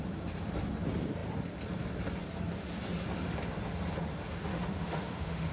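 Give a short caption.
Metre-gauge steam train on the move, heard from an open wagon: a steady rumble of wheels and running gear on the track, with clickety-clack over rail joints.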